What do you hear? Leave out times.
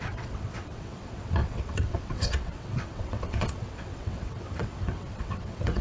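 Scattered light clicks and taps of brass clock parts knocking together as a torsion clock's movement, its fixings loosened, is shifted by hand on its brass base.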